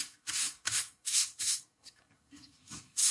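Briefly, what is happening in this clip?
Brush bristles sweeping in quick strokes across a Dell Latitude 5520's exposed motherboard and chassis, brushing out cat hair.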